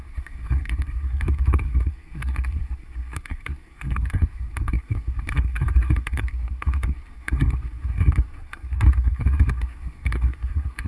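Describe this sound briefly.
Mountain bike riding along a dirt forest trail, heard from a GoPro on the rider: wind rumbling on the microphone over tyre noise, with the bike's rattles and knocks over the bumps.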